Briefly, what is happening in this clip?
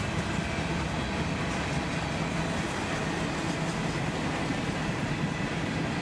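Freight cars (tank cars and covered hoppers) rolling steadily past: the continuous rumble of steel wheels on the rails, with a fast clickety-clack of wheels crossing rail joints.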